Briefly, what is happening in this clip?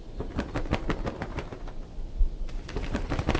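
Sparrowhawk chicks flapping their wings in the nest.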